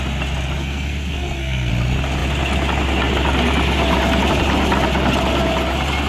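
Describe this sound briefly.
Heavy diesel engine of construction machinery running steadily.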